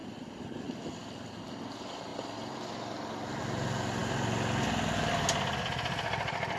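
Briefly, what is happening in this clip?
Landmaster LM650 UTV's 653 cc engine idling while parked.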